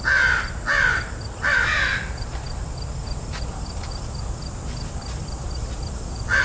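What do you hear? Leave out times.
Harsh crow caws in short runs.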